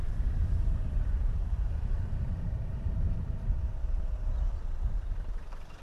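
Steady low wind rumble on a helmet-mounted camera microphone, mixed with a motorcycle running along a road. The rumble drops off a little near the end.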